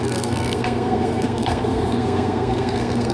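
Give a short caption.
Irregular small clicks and rubbing of fingers pushing a tiny plastic outfit onto a small plastic doll, over a steady low hum.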